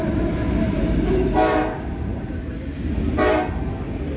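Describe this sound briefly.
Diesel freight locomotive air horn: a few short blasts.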